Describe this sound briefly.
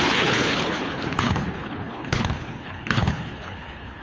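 Aerial fireworks shells bursting close overhead.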